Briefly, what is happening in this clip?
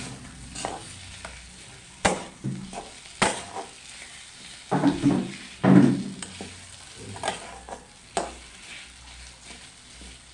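Metal spatula stirring and scraping in a steel kadhai, sharp clinks of metal on metal over a steady sizzle of food frying in masala.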